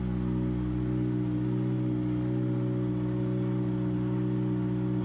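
Ford Fiesta R5 rally car's 1.6-litre turbocharged four-cylinder engine idling steadily.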